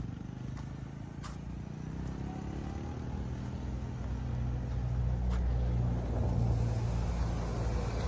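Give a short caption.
Road traffic with a steady low rumble.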